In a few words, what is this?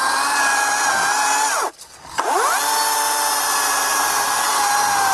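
chainsaw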